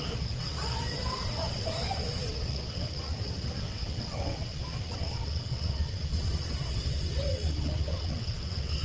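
Insect chorus, mostly crickets, trilling as one steady high-pitched drone over a low steady rumble.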